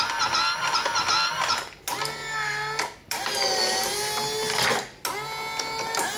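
Converted, fully automatic Powermatic 3 Plus electric cigarette injector running through its filling cycle. Its motors whine in repeated runs whose pitch rises and falls, broken by brief pauses about one and a half, two and a half and four and a half seconds in.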